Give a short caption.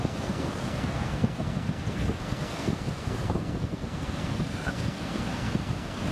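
Ocean surf breaking and washing up the sand, with wind buffeting the microphone in gusts.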